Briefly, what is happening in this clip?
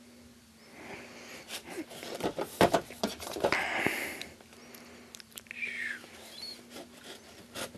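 Cardboard tablet box and a pair of scissors being handled on a wooden table: scattered sharp clicks and taps with patches of rustling.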